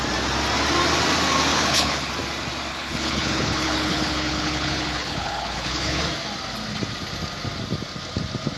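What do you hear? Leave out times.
XCMG LW300KN wheel loader's diesel engine running and revving up and down as it works its bucket, with a whine that rises and falls in pitch a few times. Occasional sharp knocks sound over it.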